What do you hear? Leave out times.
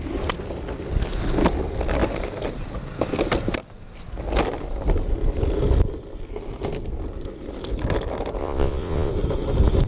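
Street luge's urethane wheels rolling fast over coarse asphalt, a steady rumble with wind buffeting the microphone. Scattered clicks and knocks run through it.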